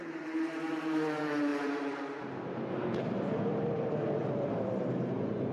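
Ford GT race car's twin-turbo V6 engine, its note falling steadily in pitch. About two and a half seconds in, it gives way to a different race-car engine sound that wavers up and down, with a quick dip and rise in pitch near the end.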